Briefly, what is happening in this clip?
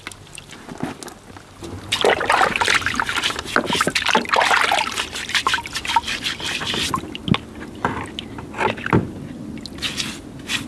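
Water sloshing in a bucket as fieldstones are scrubbed clean.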